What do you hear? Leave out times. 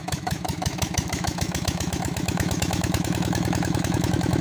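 A 16 hp diesel engine starting after standing idle for two years: slow, separate beats quicken as it catches.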